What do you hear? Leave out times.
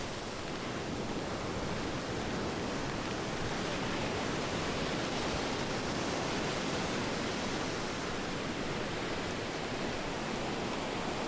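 Ocean surf breaking and washing up the beach: a continuous wash of noise that swells and eases with each wave.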